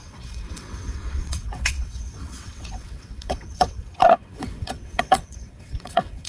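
A cleaver chopping a skinned frog on a round wooden chopping board: a run of sharp knocks starting about halfway through, with the two loudest strokes about halfway and near the end.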